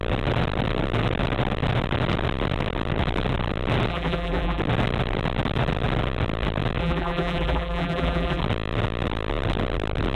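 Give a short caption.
A vehicle's engine running while under way.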